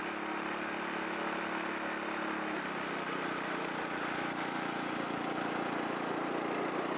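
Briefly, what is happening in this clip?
Ride-on miniature train running on its track.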